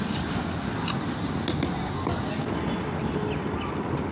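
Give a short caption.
Metal ladle clinking against the side of an aluminium pot while palm sugar is stirred into water, a series of sharp, irregular taps over a steady background hiss.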